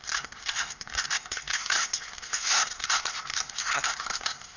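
Crinkling and tearing of a foil trading-card pack wrapper as it is opened and the cards handled: a quick run of short, crackly rustles.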